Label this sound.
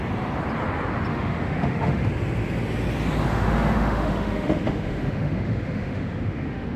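traffic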